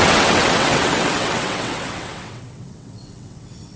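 A faint, steady hiss, like rain or static, fading away over about two and a half seconds, then near silence with a few faint high chirps near the end.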